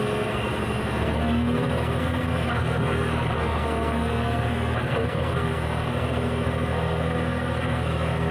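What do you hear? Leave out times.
Hyundai Robex 300LC hydraulic excavator's diesel engine running under load.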